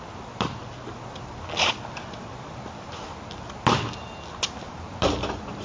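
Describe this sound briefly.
A basketball bouncing and thudding on a paved driveway: about ten irregular thuds.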